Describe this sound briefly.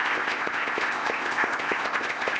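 Crowd applauding at a steady level.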